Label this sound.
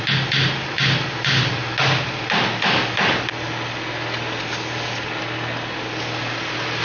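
hammer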